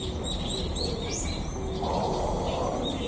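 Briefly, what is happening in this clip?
Wild birds calling in woodland: a run of quick, repeated high chirps, over a low note repeated in short bursts.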